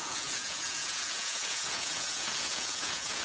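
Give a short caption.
Laser tube cutting machine cutting steel tube.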